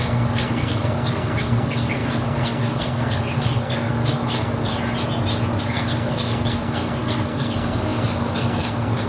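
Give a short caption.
Wading birds in a nesting rookery calling all the time, many short overlapping squawks and chatter, over a steady low hum.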